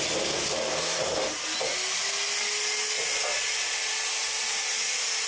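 Handheld electric power tool cutting into material with a rough, loud sound for about a second and a half, then running freely with a steady whine for the rest of the time.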